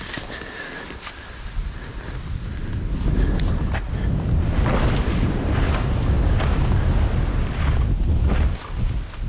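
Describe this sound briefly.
Skis running fast through deep powder snow, with wind rushing over the helmet-camera microphone as a steady rumble that swells and eases with speed.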